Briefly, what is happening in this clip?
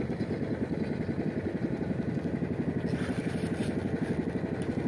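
A small fishing boat's engine running steadily at idle, with a few faint clicks.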